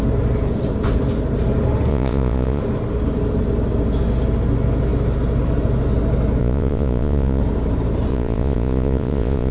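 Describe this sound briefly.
Mercedes-Benz Citaro O530 city bus under way, heard from inside the passenger cabin: a steady low engine drone with scattered clicks and rattles from the interior.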